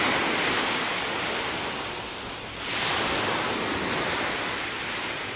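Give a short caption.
Ocean surf washing in, a steady rush of noise that swells and ebbs in slow waves.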